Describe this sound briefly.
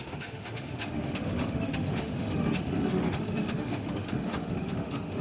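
Flattened-rice (chura) making machine running: a steady low engine drone under a fast, irregular patter of clicks from the pressing mechanism and grain.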